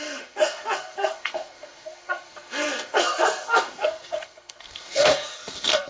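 Laughter in short, breathy bursts, with two loud puffs of breath near the end.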